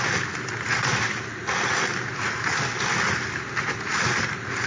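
A zip-top plastic bag of hard sugar candy slammed several times onto concrete to break it up. Each hit is a sharp crunch of cracking candy, coming about every second and a half, with plastic crinkling in between.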